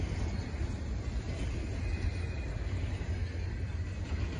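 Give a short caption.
Double-stack intermodal well cars rolling past on the rails: a steady, unbroken low rumble of wheels on track.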